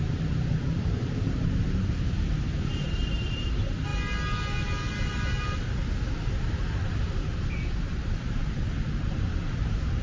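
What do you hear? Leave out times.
Steady street traffic noise with a heavy low rumble.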